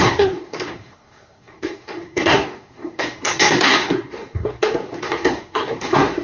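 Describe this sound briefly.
A CNY portable embroidery machine being handled and worked on by hand: irregular clattering knocks and clicks with short bursts of mechanical whir.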